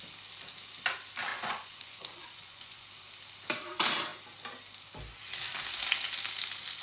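Chopped garlic sizzling in hot vegetable oil in a stainless-steel pan, with a few light utensil clicks and one short, loud noise about halfway through. From about three-quarters of the way in, a spatula stirs the garlic and the sizzle grows louder.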